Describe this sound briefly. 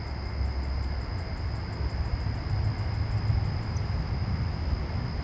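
Backyard ambience: a steady, high-pitched insect trill under a low rumble.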